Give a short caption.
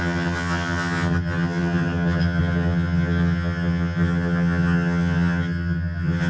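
Yamaha TDM 850 parallel-twin engine running loud and unmuffled through a short straight-through exhaust tip with no muffler or resonator, under way. Its pitch rises and falls with the throttle, with a few brief drops when the throttle is closed.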